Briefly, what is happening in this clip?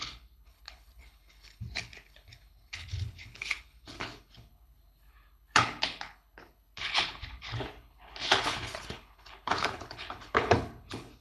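Unboxing handling noise: a string of rustles, crinkles and soft thunks as a phone charger brick, its USB cable and the cardboard box parts are picked up, unwrapped and set down on a desk.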